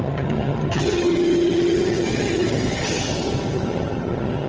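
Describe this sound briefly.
Stainless-steel toilet on an M7 railcar flushing.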